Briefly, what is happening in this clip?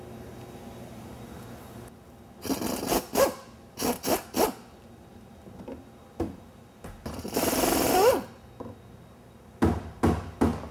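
Pneumatic wrench run in short bursts, unbolting the oil pickup tube and oil feed line from the underside of a CAT diesel engine block, with metal clicks and clinks between bursts.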